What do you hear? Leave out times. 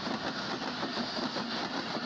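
Pakistan Railways passenger train passing at speed right beside the track.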